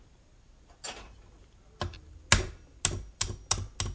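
Claw hammer tapping a pin punch to drive the little black body pin out of a G&G Raider airsoft rifle's receiver. The sharp taps start about halfway through and come roughly three a second, the second tap the loudest.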